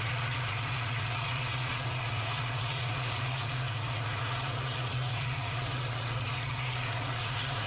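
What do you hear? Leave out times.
Soy-based sauce sizzling and bubbling in a frying pan, stirred with a plastic spatula.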